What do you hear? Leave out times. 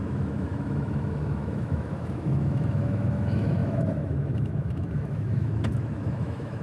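Steady low rumble of a vehicle running, heard from inside its cab: engine and road noise.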